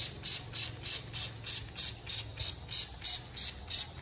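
Trigger spray bottle being pumped quickly, squirting wheel cleaner onto a car wheel: short hissing squirts, about three a second, over a faint low hum.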